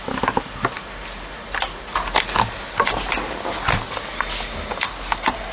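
Light, sharp clicks and taps, about fifteen of them at irregular intervals, with one louder click about two-thirds of the way through.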